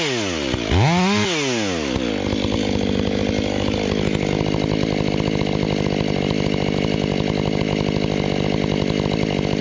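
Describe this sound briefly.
Ported, fuel-injected Stihl MS 500i two-stroke chainsaw held at full throttle.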